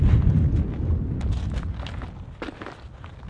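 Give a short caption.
Wind buffeting the camera microphone during a walk, with footsteps crunching on a loose gravel trail.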